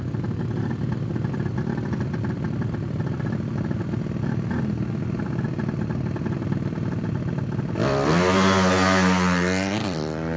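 Tuned four-stroke underbone race motorcycle engine running steadily at the start line. About seven and a half seconds in it revs up loudly as the bike pulls away, the pitch dipping briefly near the end.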